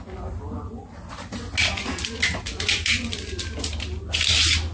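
Cat scratching in cat litter in a litter box: a few short scratchy rustles, the loudest about four and a half seconds in, over a low steady hum.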